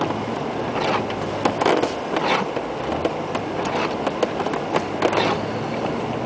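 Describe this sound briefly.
Cabin sound of a 1997 Land Rover Discovery's V8 engine running steadily as it pushes through deep snow, over a constant rush of snow against the body.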